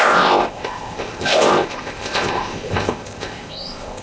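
Rustling and crinkling of a clear plastic zippered storage bag as a duvet is handled into it: a loud rustle at the start and another about one and a half seconds in, then lighter scuffs and small clicks of the bag's edges and zipper.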